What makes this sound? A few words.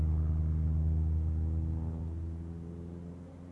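engine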